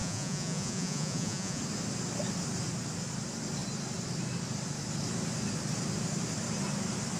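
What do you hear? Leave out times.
Steady outdoor background noise: a constant high-pitched hiss over a faint low hum, with no animal calls.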